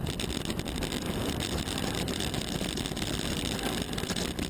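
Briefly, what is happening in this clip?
Wind buffeting an action camera's microphone along with the rumble and rattle of mountain bike tyres on a dirt and stony trail, a loud steady noise throughout.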